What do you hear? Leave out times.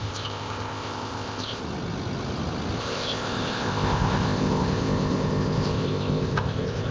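A 1950s Mercedes-Benz Ponton saloon driving off over cobblestones: a rumble of engine and tyres on the stones that swells as the car nears and passes.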